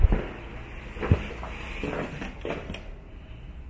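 Footsteps and a few light knocks and thumps while walking across hard flooring in an empty room. The loudest thump comes just after the start and another about a second later, with lighter clicks near the end.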